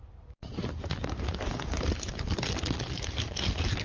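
Large plastic bag used as a sleeping bivy, crinkling and rustling as someone shifts around inside it: a dense run of crackles that starts about half a second in.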